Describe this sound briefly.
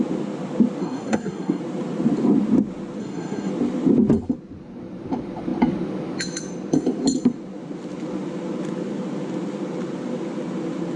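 Metal handling clatter as a bench clamp is loosened and steel plates are shifted.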